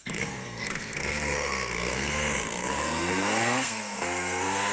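A small motorcycle engine running close by. Its pitch rises and falls as it is throttled, drops sharply about four seconds in, then climbs steadily again.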